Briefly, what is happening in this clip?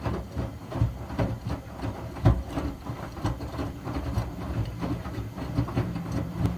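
Miele W3100 front-loading washing machine tumbling wet laundry in its drum during a wash: a steady motor hum under irregular sloshing and thuds.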